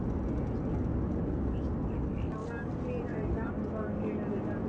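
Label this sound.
car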